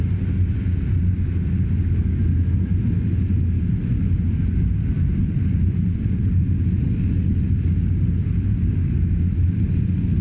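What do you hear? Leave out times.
Steady cabin drone of a de Havilland Canada Twin Otter's twin PT6A turboprop engines and propellers in flight: a heavy low hum with a thin high whine above it.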